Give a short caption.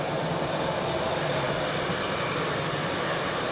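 Handheld hair dryer blowing steadily on a man's hair.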